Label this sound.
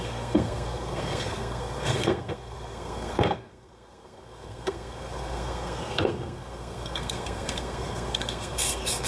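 spray paint can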